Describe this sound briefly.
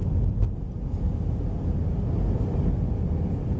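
Airbus A319-131 airliner cabin noise in descent, heard from a window seat by the wing: a steady low rumble of airflow and its IAE V2500 turbofan engines, with a steady droning tone over it.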